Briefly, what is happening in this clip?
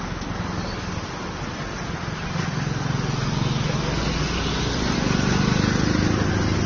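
A motor vehicle engine running steadily.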